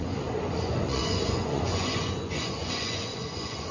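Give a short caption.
Electric commuter train on the Keikyu line running past at close range, its wheels squealing steadily.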